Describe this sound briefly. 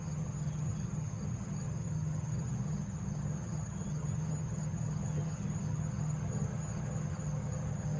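Insects chirring steadily in a high, fast-pulsing trill, over a steady low hum.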